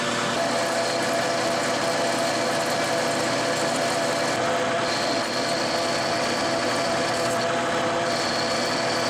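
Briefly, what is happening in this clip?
Manual metal lathe running, its cutting tool turning down an aluminium bar blank held in the chuck: a steady machine hum with gear whine.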